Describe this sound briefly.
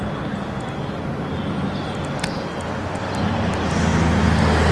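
Road traffic.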